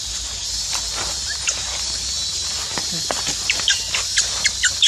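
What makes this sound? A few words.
monkey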